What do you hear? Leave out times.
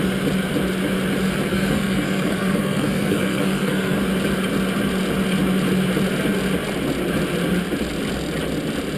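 Electric go-kart driving at speed: a steady motor hum over the rumble of the kart on the track.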